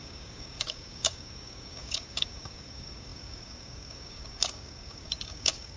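Sharp mechanical clicks from a bolt-action rifle being handled: a few clicks as the riflescope is adjusted, then a quick run of clicks and clacks from about two-thirds of the way in as the bolt is worked. A steady high-pitched insect drone runs beneath.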